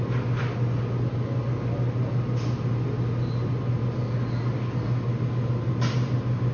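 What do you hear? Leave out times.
Steady low machine hum with a few faint clicks through it.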